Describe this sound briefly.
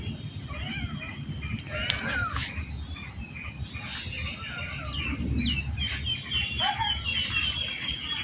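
Young kittens mewing in short, thin calls, again and again, over a steady high-pitched drone.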